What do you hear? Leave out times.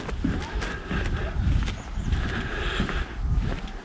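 Footsteps on boardwalk decking, an irregular walking pace of knocks.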